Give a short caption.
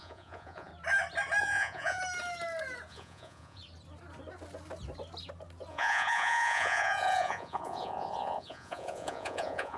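Sweater-bloodline gamefowl roosters crowing.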